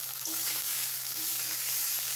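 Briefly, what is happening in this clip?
Ground ghetkol paste sizzling in oil in a black iron kadai while a flat steel spatula stirs it, with occasional scrapes and clicks of the spatula on the pan. It is the final frying stage: the water has cooked off and the paste is frying in its own released oil.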